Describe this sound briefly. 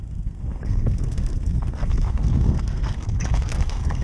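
Mountain bike ridden down a loose, rocky trail: tyres crunching over stones and the bike's chain and frame rattling in a dense clatter, with wind rumbling on the microphone.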